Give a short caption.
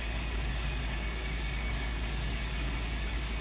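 Lockheed CF-104D Starfighter's J79 turbojet running steadily on a ground run, the aircraft standing still. A loud, even rush of jet noise with a heavy low rumble beneath and a steady high-pitched whine over it.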